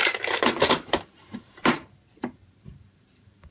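Clicking and clattering of hard plastic sewing-machine parts being handled, with a sharp snap about one and a half seconds in, then a few faint clicks.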